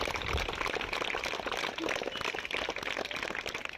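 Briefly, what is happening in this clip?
A large crowd of schoolchildren applauding: dense, steady clapping that breaks out all at once.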